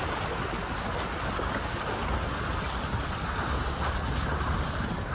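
Suburban driving a wet, muddy dirt trail: steady engine and tyre rumble with a wash of water noise and scattered short clicks and knocks.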